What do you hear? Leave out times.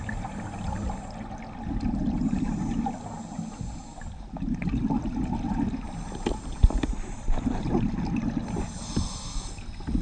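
Scuba diver breathing through a regulator underwater.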